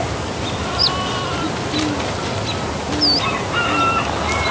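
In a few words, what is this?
livestock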